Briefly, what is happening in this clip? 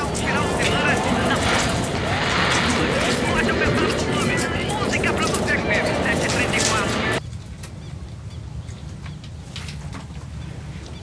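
Small crinkles and clicks of plastic film being handled around a mobile phone, over a faint low hum.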